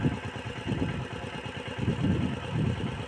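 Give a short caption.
Diesel power tiller engine running steadily under load as the machine churns through a flooded paddy field, its note swelling unevenly now and then.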